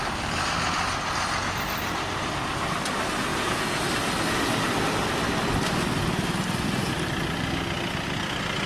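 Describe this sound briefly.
Heavy lorries, cars and a motorcycle driving through a steep hairpin bend: continuous engine hum and road noise.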